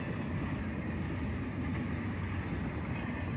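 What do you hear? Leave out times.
Canadian National double-stack intermodal freight cars passing close by: a loud, steady noise of steel wheels on the rails, with repeated clicks.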